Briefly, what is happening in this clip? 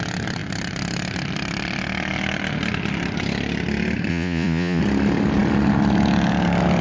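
Ride-on lawn mower engine running steadily.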